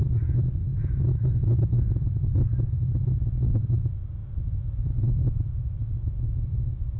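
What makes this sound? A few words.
crow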